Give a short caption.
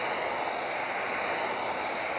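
Handheld heat gun blowing a steady stream of hot air, warming a phone's back glass to set freshly laid double-sided adhesive tape.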